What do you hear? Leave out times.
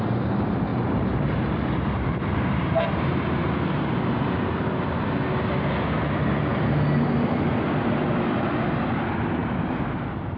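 Passing heavy road traffic: diesel dump trucks and a Peterbilt semi hauling a loaded flatbed pull by with their engines running over tyre noise.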